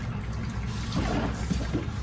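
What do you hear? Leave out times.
Steady low rumble aboard a boat, with scattered faint light knocks or splashes over it.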